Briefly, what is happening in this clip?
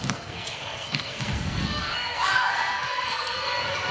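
Futsal players shouting and calling to each other on an indoor court, with occasional thuds of the ball being kicked and bouncing on the wooden floor, echoing in a large sports hall.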